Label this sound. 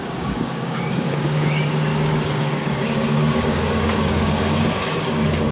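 truck engine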